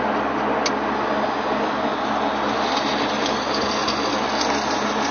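A click about half a second in, then the small motor of a motorized Holiday Time Christmas-village popcorn stand running steadily, stirring the little plastic popcorn pieces around inside its clear dome. The hiss grows brighter from about one and a half seconds in.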